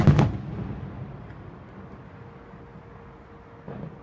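Aerial fireworks shells bursting. A loud boom right at the start rolls off into a rumble that fades over a couple of seconds, and a fainter boom comes near the end.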